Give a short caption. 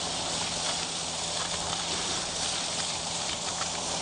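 Outboard motor running at a steady speed as an inflatable boat moves over calm water, with the rush of water along the hull and wind on the microphone.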